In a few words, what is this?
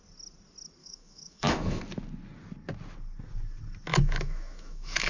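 rifle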